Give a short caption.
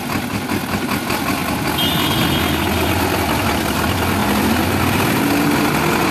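Sonalika 750 tractor's diesel engine running as it drives.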